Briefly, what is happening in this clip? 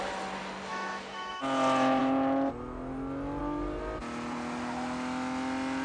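Film car-chase sound: several car engines revving hard, rising and falling in pitch through gear changes, with tyres squealing.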